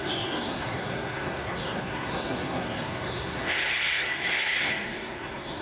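Male Eclectus parrot giving two loud, harsh screeches back to back about four seconds in, amid many short high bird chirps.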